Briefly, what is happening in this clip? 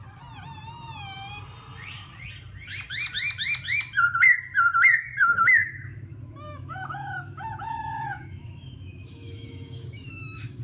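Laughingthrush singing: loud whistled phrases of quick slurred notes and fast repeated trills, in two main bouts with quieter calls between, over a low steady hum.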